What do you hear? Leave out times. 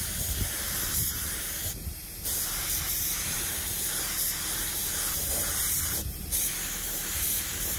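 Compressed-air paint spray gun hissing as it sprays paint onto flat aluminum plates, in long bursts that cut off briefly each time the trigger is released.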